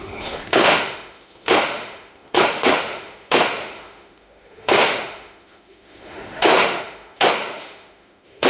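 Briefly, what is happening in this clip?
Handgun firing during an IPSC stage run: about twenty sharp shots, many in quick pairs, in strings separated by short pauses, each with a brief echo.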